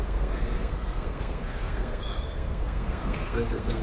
Gare dAngers Saint-Laud, Angers, France - (601) Railway platform announcement
Binaural recording of a railway platform announcement; SNCF train to Nantes.
recorded with Soundman OKM + Sony D100
sound posted by Katarzyna Trzeciak